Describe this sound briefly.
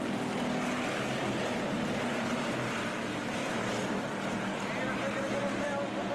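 A pack of hobby stock cars racing on a dirt oval: several engines running hard together in a loud, continuous din that swells and fades as the cars pass.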